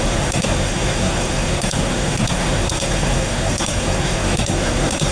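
Computer mouse button clicked seven times in a row, each click a quick press-and-release double tick, irregularly spaced about half a second to a second apart, as tags are deleted one by one.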